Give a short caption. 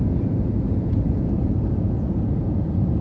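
Steady low rumble of an Airbus A320's jet engines and rushing air, heard inside the passenger cabin on the landing approach.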